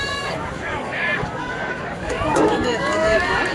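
Spectators yelling and cheering runners on, several voices overlapping, with one long drawn-out shout at the start.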